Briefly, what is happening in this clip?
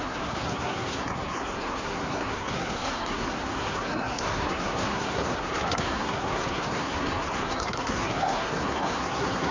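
Heavy rain falling steadily: an even hiss with scattered sharper drip taps.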